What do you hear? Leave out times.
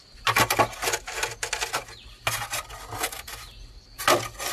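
Green bamboo tubes being split lengthwise with a machete.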